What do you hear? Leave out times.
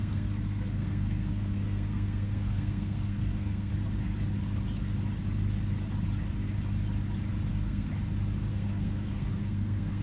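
Aquarium filter pump running: a steady low hum, with water trickling faintly.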